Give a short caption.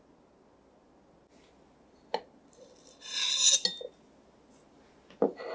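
Tableware handling: a metal cake server clicks.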